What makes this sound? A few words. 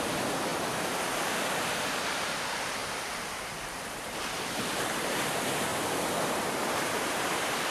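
surf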